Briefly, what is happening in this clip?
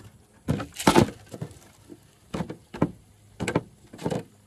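Close handling noise: a string of sharp knocks and short scrapes.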